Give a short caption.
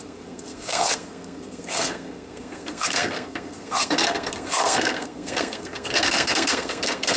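Metal spatula scraping and stirring grainy sugar and butter around a dark pan as the caramel heats.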